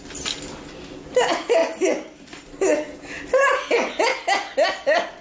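A person laughing in a run of short bursts, starting about one and a half seconds in.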